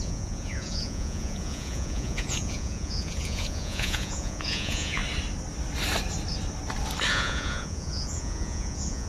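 Steady high-pitched chirring of insects, with a few brief rustles of leaves and plants in the middle of the stretch.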